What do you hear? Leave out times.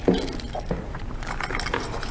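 Dall's sheep lambs eating feed from a hand-held bowl and shifting their hooves on a rubber-matted platform scale: scattered light clicks and shuffles.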